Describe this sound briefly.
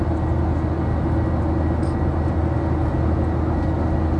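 Steady cabin noise of a jet airliner climbing after take-off, heard inside the cabin: a constant low engine drone and rushing airflow, with a faint steady high whine.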